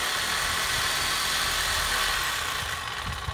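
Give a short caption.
Power saw running steadily while cutting through a tree limb.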